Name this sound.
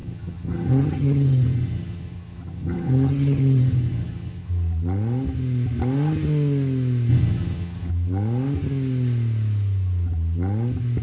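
car exhaust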